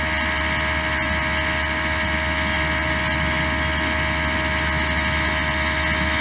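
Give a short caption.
Steady electrical hum and hiss of the recording setup, with a few faint steady tones and nothing else happening.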